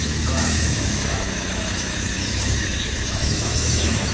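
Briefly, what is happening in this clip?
Steady outdoor background noise.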